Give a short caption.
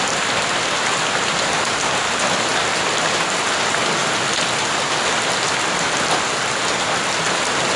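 Steady rain falling on wet ground and puddles, a dense, even hiss with the odd sharper drop splash standing out.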